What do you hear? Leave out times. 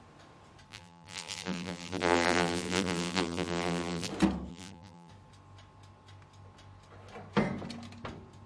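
A metal baking tray slid onto an oven rack.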